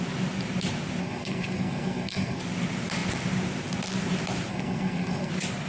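A handful of faint, sharp, irregular clicks and ticks as a needle and fingers pick at the frayed edge of a cotton cloth to tease out its yarns, over a low steady hum.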